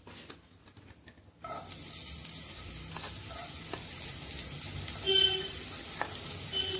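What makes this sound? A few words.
frying onion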